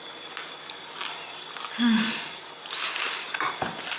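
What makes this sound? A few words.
handling noise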